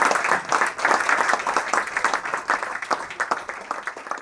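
Audience applauding, many people clapping at once, fading out toward the end.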